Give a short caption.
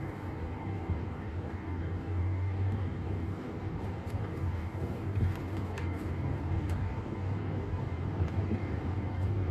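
Class 323 electric multiple unit heard from inside the passenger saloon while running: a steady electric whine over a low rumble, slowly getting louder.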